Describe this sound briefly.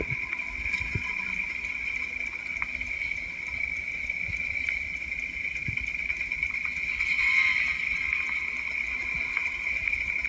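Dirt bike engine running along a trail, played back through laptop speakers.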